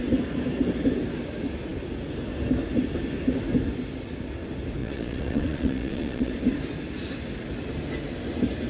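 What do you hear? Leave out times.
Railjet push-pull train arriving and passing alongside the platform, cab car first.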